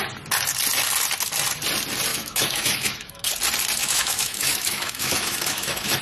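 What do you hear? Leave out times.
Crinkling and rustling of a heap of plastic-wrapped fun-size candy bars being stirred and scooped by hand, with plastic bags rustling as they are filled.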